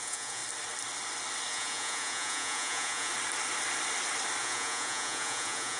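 Honey, cinnamon and water mixture sizzling and bubbling as it hits a hot pan of banana slices frying in coconut oil, a steady sizzle that swells a little a few seconds in.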